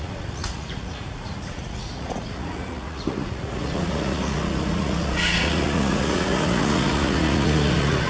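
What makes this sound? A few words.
vehicle engine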